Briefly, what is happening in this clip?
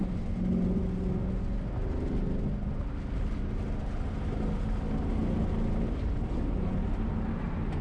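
Car engine pulling hard under spirited driving over a steady low rumble of engine and road noise. The engine note climbs several times as it revs up.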